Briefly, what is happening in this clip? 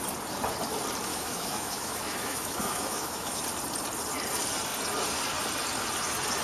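Hot olive oil, butter and pan juices sizzling steadily in a stainless steel frying pan, with a few faint small crackles.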